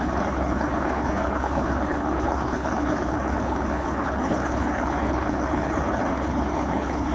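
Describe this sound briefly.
A 4-car HST (InterCity 125) moving slowly past at close range: its Class 43 diesel power cars and Mk3 coaches give a continuous low drone with rail and wheel noise.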